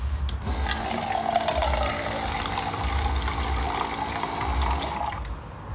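Small electric water-jug pump faucet running: its motor hums steadily as water pours into a plastic cup for about four and a half seconds, then it cuts off.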